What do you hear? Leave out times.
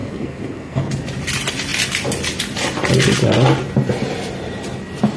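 Scattered rustling and clicking handling noises.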